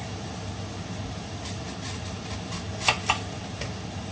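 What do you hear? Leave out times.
A heavy kitchen knife cutting eggplant into large chunks.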